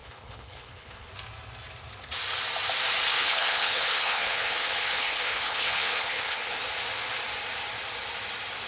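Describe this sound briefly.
Boiling water poured from a kettle into a hot wok of pan-fried fish.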